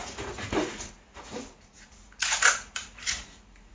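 Gift-wrapping paper rustling and crinkling in a few short bursts as it is handled and folded around a box, the loudest about two and a half seconds in.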